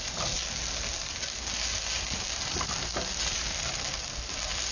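Minced beef and finely diced carrots and green bell pepper sizzling in a hot frying pan, stirred and turned over with a silicone spatula.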